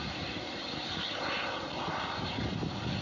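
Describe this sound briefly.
Jet airliner engines running at a distance.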